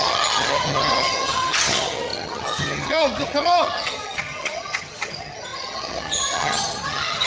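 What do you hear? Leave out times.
A basketball bouncing on a hardwood gym floor during play, repeated thuds with the echo of a large gym, with voices calling out over it.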